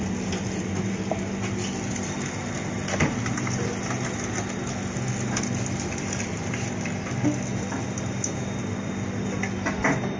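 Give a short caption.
A machine's motor humming steadily, with a few sharp clicks and knocks.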